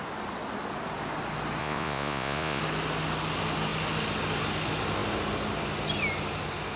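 City street traffic, with the low engine hum of a nearby bus swelling through the middle and easing near the end. There is one short falling chirp near the end.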